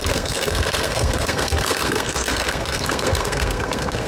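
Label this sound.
handling noise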